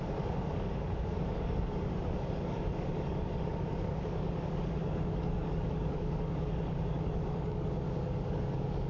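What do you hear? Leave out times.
Semi truck's diesel engine and tyre and road noise heard inside the cab, a steady drone while cruising at highway speed.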